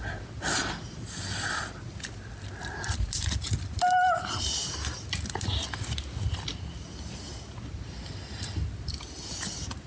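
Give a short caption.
Sticky slime being stretched and pulled apart by hand, giving faint crackles, small pops and clicks.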